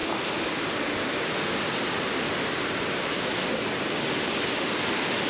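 Wapta Falls on the Kicking Horse River, a steady rush of falling water heard close to the base of the falls.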